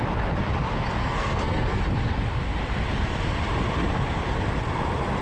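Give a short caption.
City road traffic heard from a bicycle riding among it: a steady mix of car and bus engines and tyre noise with a low rumble.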